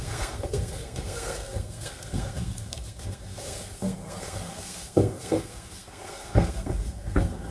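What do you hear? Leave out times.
Thumps and knocks on weathered wooden floorboards and boards, most likely footsteps, over a low rumble.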